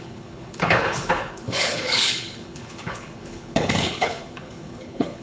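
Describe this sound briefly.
Pots, pans and utensils clattering and knocking as they are handled in a kitchen. There are several clatters.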